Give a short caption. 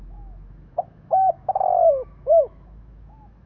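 A caged male spotted dove cooing.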